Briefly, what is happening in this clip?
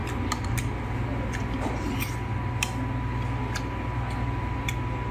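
Eating by hand: a handful of short, sharp clicks and smacks, scattered and irregular, from fingers working food in a bowl and from chewing, over a steady low hum and a faint steady tone.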